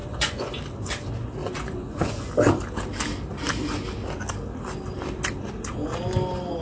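A person chewing a hand-fed mouthful of rice with sambal and raw vegetables, close to the microphone, with many small crisp crunches. A short rising-and-falling tone sounds about five and a half seconds in.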